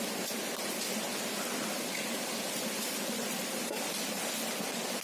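Egg gravy simmering in a clay pot over a wood fire, a steady hiss, with several sharp taps as eggs are cracked with a knife over the pot; the loudest tap comes a little past three and a half seconds in.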